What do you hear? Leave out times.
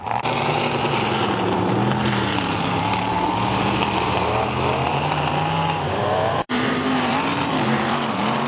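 Lifted mud-bogging trucks on oversized tires revving hard through deep mud, their engine notes rising and falling with the throttle, and the loud churn of tires and spraying mud. The sound jumps abruptly from one truck to another several times.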